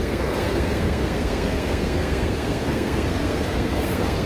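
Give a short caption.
Steady rush of a shallow mountain river flowing over stones.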